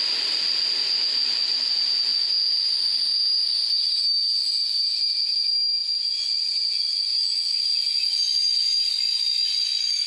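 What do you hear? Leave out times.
Czech Railways class 242 electric locomotive and its passenger coaches rolling past along the platform.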